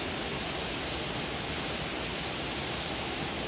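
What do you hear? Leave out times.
Steady rush of running water from the exhibit's waterfall or stream, an even hiss with no breaks.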